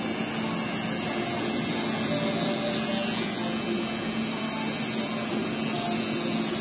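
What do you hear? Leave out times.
Electric T-blade hair trimmer running with a steady buzz while cutting short hair.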